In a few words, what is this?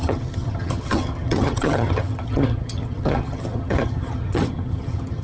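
toy pieces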